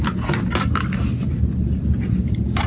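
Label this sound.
blister pack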